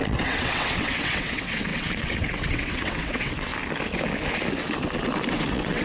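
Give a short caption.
Mountain bike riding noise picked up by a handlebar-mounted camera: tyres rolling over dry leaves and dirt, with short knocks and rattles from the bike over rough ground.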